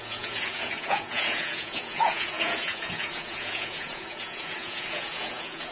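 Water spraying from a handheld shower head onto a small wet dog and the bathtub floor, a steady hiss of running water.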